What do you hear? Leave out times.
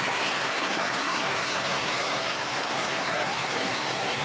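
Shallow river rushing over and between smooth boulders and rock ledges in a steady wash of water.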